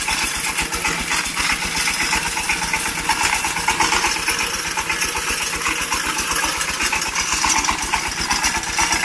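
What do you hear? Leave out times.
Small engine running steadily at idle with a rapid, even firing beat.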